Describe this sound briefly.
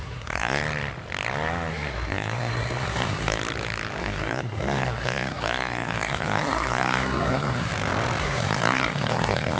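Several quad bike (ATV) engines running hard, their pitch rising and falling again and again as the riders open and close the throttle.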